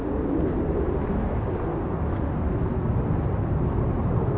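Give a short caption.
Steady rumble of road traffic going by, swelling and fading as vehicles pass.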